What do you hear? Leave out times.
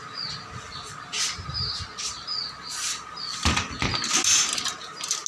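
A small bird chirping over and over in short falling notes.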